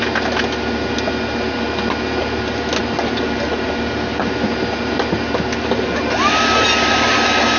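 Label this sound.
shop vacuum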